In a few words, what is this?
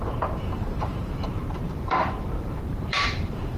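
hand tools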